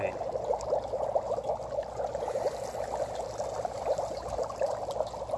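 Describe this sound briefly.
Dry ice in a glass bowl of water, bubbling and gurgling steadily as it sublimates, with a dense crackle of bursting bubbles.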